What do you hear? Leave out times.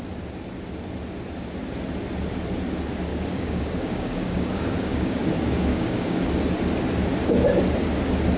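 Low, steady background rumble with no recitation, growing a little louder through the pause.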